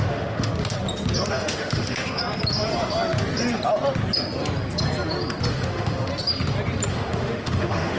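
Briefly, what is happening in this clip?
Teams slapping and clasping hands in a post-game handshake line: many irregular hand slaps and low thuds over the chatter of several voices.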